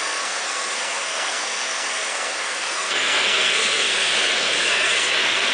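High-speed hair dryers blowing at high airflow, a steady rushing whoosh. About two and a half seconds in, the sound switches to a second dryer that is louder and hissier.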